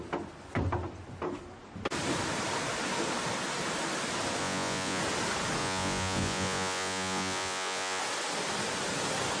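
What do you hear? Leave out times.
Steady rushing noise of a waterfall.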